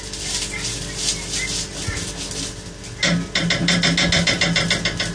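Small barley-grit harcha patties frying in a pan with a faint crackle, then a rapid, even run of clicks, about ten a second, for the last two and a half seconds or so.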